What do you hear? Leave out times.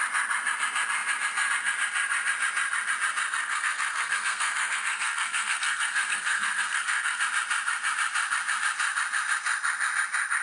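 Model narrow-gauge steam locomotive, a D&RGW No. 462 in H0n3, running with steady rhythmic steam chuffs and hiss.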